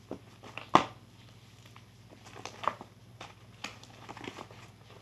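Fluffy slime made from white glue and shaving cream being kneaded by hand, giving scattered short sticky clicks and pops, the loudest about half a second in.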